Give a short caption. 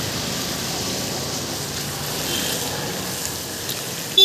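Steady street noise of passing traffic.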